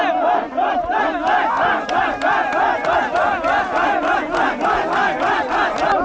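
A group of men chanting together in a quick, even rhythm, their voices rising and falling on every beat, as a celebration.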